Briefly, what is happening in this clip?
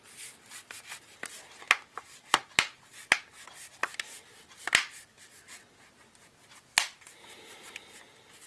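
Plastic snap-fit clips of a tablet's back cover clicking into place as the cover is pressed around its edges: a string of sharp, irregular clicks with faint rubbing and handling of the plastic between them.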